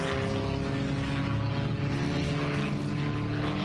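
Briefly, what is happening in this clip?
Pitts S-2S aerobatic biplane's piston engine and propeller droning steadily in a vertical climb, the pitch sinking slowly.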